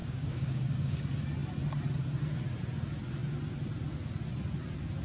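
Steady low mechanical hum, as of a motor running, holding even throughout.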